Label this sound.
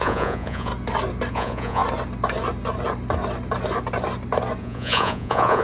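spoon in pot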